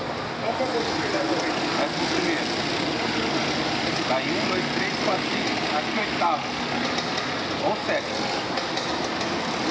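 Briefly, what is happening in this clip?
Engines of a pack of racing karts running together through a corner, a dense steady buzz with single engines rising and falling in pitch as drivers lift and accelerate.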